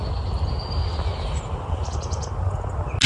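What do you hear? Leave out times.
Wild turkey calling.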